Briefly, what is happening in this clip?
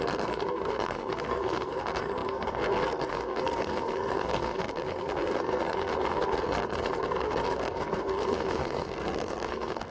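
Steady rush of wind and tyre noise from a road bicycle descending at speed, heard on its bike-mounted camera's microphone. It swells and eases slightly but never stops.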